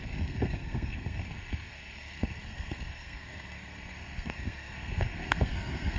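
Wind buffeting the microphone of a camera on a boat's side deck in a rough sea: an unsteady low rumble over the hiss of wind and water, with a few sharp knocks, the clearest about two and a half and five and a half seconds in.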